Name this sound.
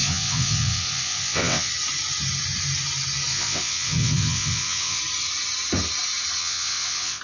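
water tap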